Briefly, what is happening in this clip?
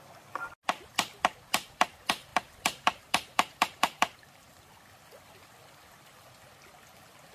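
A shallow stream flowing steadily over gravel.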